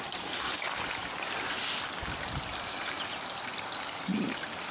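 Shallow creek riffle trickling over rocks, a faint steady water sound. A short low sound stands out about four seconds in.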